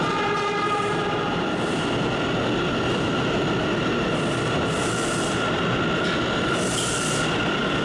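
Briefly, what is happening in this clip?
New Bombardier R179 subway train running past on the rails, a steady loud rumble of wheels on track.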